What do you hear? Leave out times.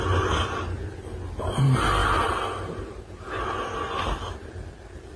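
Heavy breathing of a sleeping man.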